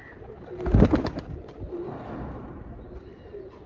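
Pigeons cooing softly in a loft, with a short loud flurry of wingbeats about a second in as young pigeons are let go.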